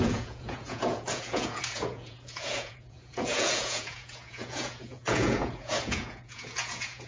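Scattered knocks and clunks of a long LED work light being handled and set in place under an open pickup hood, with one loud thump about five seconds in.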